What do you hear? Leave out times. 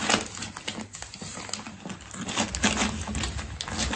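Christmas wrapping paper crinkling and rustling in irregular bursts as a Bedlington terrier puppy paws and noses at a wrapped present.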